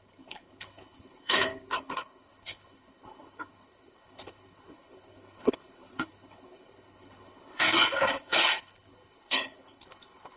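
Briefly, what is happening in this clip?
Potato sticks going into hot oil in an aluminium kadai and being stirred with a metal ladle: scattered clatters of plate and ladle against the pan, with light spitting and dripping from the oil.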